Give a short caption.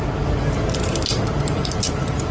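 Boiled shrimp being peeled by hand: small, scattered cracks and wet squishes as the shells split and pull away from the flesh, over a steady low hum.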